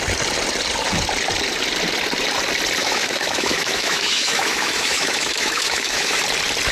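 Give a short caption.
Water trickling steadily through a dam of stones and sandbags into a shallow pool.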